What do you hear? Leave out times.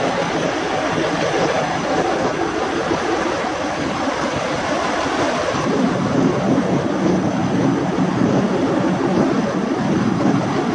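Semi-truck diesel engine idling at close range: a steady, loud rumble and hiss that holds evenly throughout.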